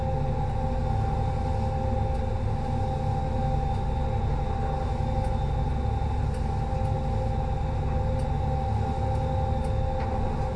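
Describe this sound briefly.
A party fishing boat's engines running steadily while the boat cruises, a low rumble with a steady whine on top and the rush of water along the hull.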